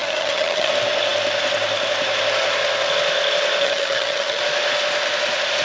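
HO-scale model passenger train rolling past close by, drawn by a Proto 2000 E7A diesel. The wheels and gearing give a steady mechanical whirring and rattling on the track, with a steady hum underneath.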